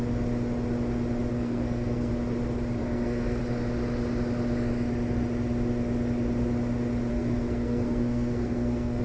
Estonia oil shale mine ventilation intake
soundwalk around the building that houses the machines blowing in fresh air into the oil shale mine 70 metres under ground
Ida-Virumaa, Estonia, July 2010